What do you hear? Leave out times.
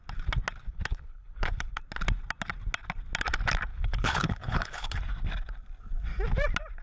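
Downhill mountain bike rattling over a rocky trail, heard on a rider-mounted GoPro: a steady rush of wind on the microphone with rapid clacks and knocks from the tyres and frame hitting rock.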